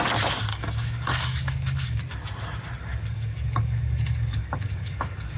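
Sheets of printed paper rustling as they are turned over and shuffled by hand: a burst of rustling at the start, a sharper tap about a second in, then faint crinkles and ticks.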